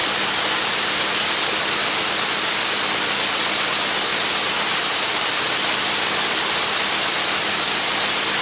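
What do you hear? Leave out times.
Radial engine of a Spirit of St. Louis replica monoplane running steadily on the ground, propeller turning, a loud even drone with a rushing propeller wash.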